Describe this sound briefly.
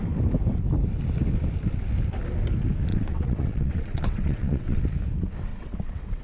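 Wind buffeting the microphone of a handlebar-mounted camera on a mountain bike descending a dirt singletrack, over the rumble of the tyres on the trail.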